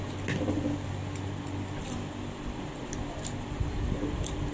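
Close-up eating sounds: disposable wooden chopsticks clicking and tapping, one sharper click about half a second in and a few faint ticks after, with soft mouth noises over a low steady hum.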